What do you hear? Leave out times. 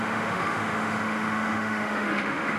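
Diesel engine of a large International Harvester tractor running steadily under load while pulling a multi-bottom moldboard plow through the soil.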